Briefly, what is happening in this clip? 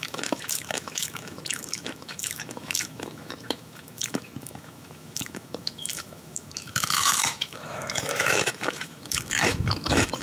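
Close-miked biting and chewing of a crisp Claussen kosher dill pickle spear: steady wet crunches throughout.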